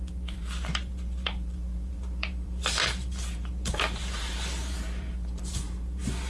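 A sheet of paper being folded and creased by hand: a few short, sharp crinkles, the loudest about two and a half seconds in, with a soft rustle of hands sliding over the paper shortly after.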